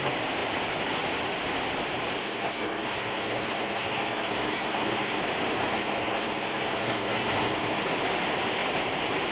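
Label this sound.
rain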